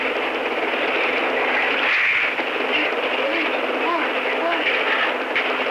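Recorded 911 telephone call: steady line hiss squeezed into a narrow phone band, with faint, indistinct voices in the background.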